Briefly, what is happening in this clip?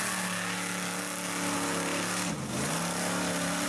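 Mud truck engine running hard at high, sustained revs.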